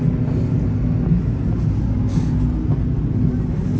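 Steady low hum of a large store's background: ventilation and refrigerated coolers running, with a brief soft rustle about two seconds in.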